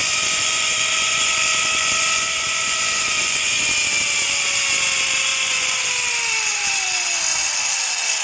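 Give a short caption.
Zipline trolley's pulley wheels running along a steel cable, a whine with a steady hiss.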